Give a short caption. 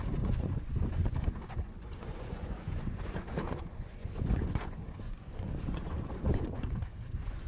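Mountain bike ridden fast down a rocky dirt trail: steady wind rush on the microphone, with tyre noise on dirt and frequent clanks and rattles of the bike over bumps.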